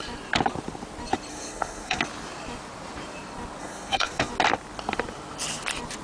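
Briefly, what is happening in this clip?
Irregular clicks and knocks of a cast-iron sewing-machine hand-crank attachment being handled on its wooden base.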